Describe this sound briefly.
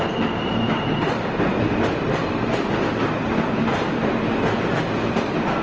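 R160 subway train running through an underground station: a steady rumble and rail clatter, with a low hum and high steady whining tones that step up and down in pitch a few times.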